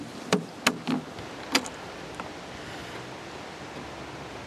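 A handful of sharp knocks and thumps as a person climbs onto the seat of an electric mini excavator and settles in, over a steady background hiss. The knocks stop about two and a half seconds in.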